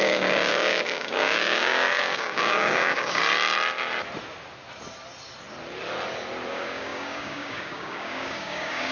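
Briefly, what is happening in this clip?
1949 Ford custom's engine revving hard and easing off again and again as the car slides through dirt corners, its pitch rising and falling with each throttle burst, over the hiss of tyres spraying loose dirt.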